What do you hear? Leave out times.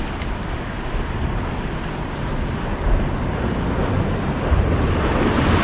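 Sea surf washing against the rocks of a jetty, with wind on the microphone.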